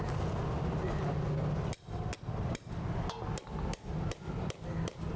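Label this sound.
knife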